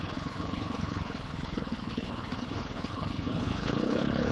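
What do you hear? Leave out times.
Single-cylinder engine of a KTM enduro motorcycle under way on a gravel track, its pitch rising and falling with the throttle.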